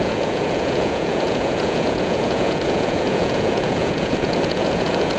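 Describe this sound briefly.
Motorcycle riding at speed, heard from the moving bike: a steady rush of wind noise over the engine.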